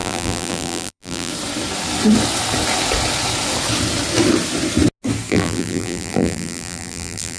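Food sizzling in hot oil in a metal kadai over a wood fire, with a few light knocks in the pan. The sound cuts out briefly twice.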